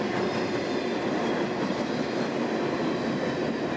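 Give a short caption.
Freight train cars rolling steadily past, steel wheels clattering over the rails, with thin high squeals from the wheels.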